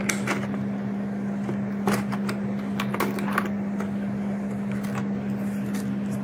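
Sharp plastic clicks and clatter as a clear plastic tray of small toy cars is pulled out of a plastic toy truck trailer, mostly between about half a second and three and a half seconds in, over a steady low hum.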